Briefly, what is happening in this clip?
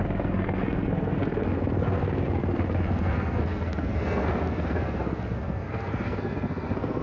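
Helicopter flying overhead.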